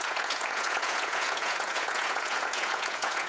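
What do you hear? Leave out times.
Audience applauding.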